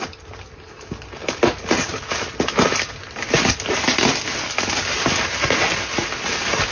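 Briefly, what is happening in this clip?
Packing material crinkling and rustling as it is handled and pulled away during unboxing, with scattered small clicks and knocks.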